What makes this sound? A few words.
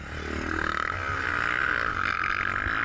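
dirt bike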